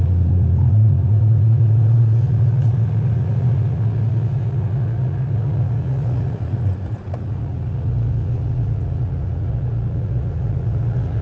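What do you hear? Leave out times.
Chevrolet pickup truck engine running steadily, heard from inside the cab while driving, a constant low drone.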